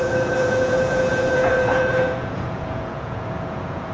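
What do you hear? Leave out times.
Inside an MTR Island Line M-Train car.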